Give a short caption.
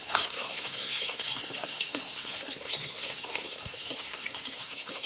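Muddy water trickling and lapping with small splashes as a man wades and gropes through a drained creek by hand.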